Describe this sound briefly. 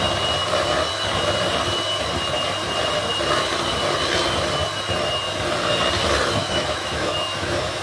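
Electric hand mixer running steadily, its beaters whisking cake batter in a bowl, with an even motor whine.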